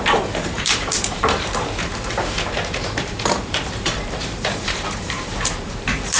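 Scattered light clicks, taps and rustles of small objects being handled, among them a plastic water bottle being drunk from and capped; the sharpest click comes about six seconds in.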